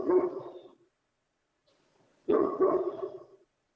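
A dog barking in two bouts, each about a second long, the second starting about two and a half seconds in.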